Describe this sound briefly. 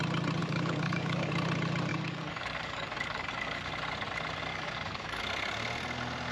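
1945 Farmall B's four-cylinder engine running with no muffler fitted, a bit loud, as the tractor is driven along.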